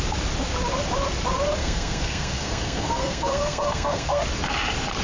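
Chicken hen clucking: a few short calls, then a quicker run of about five near the end.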